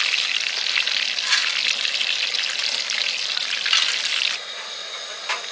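Battered food deep-frying in hot oil, a dense crackling sizzle. It drops away abruptly about two-thirds of the way through, leaving a quieter hiss with a few clicks.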